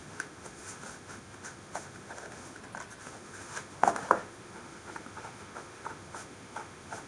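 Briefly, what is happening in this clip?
Hands pressing and handling a glued paper model building: soft paper rustling and scraping with scattered light taps.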